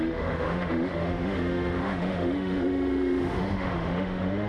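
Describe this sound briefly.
Motocross dirt bike engine close to the on-board camera, revving hard and dropping off again and again.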